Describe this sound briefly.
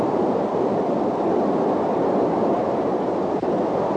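Steam locomotive running.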